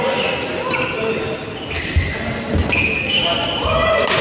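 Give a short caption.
Badminton rally in a large indoor hall.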